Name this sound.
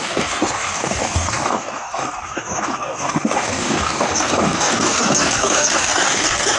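dog splashing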